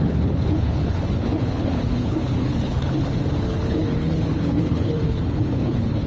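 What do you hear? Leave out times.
Heavy rain beating on a Chevrolet Celta's body and windscreen while its tyres run through standing water, with the engine running underneath, heard from inside the cabin. It is a steady, loud rumble with the rain's hiss on top.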